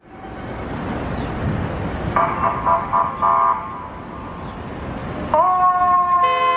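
Street traffic with a heavy diesel engine running, and a pulsing run of horn blasts about two seconds in. About five seconds in, the fire engine's siren starts with a quick rise and then slowly falls in pitch, with two short air-horn blasts over it.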